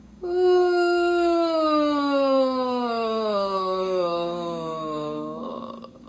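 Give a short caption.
A woman singing a slow, relaxed downward siren.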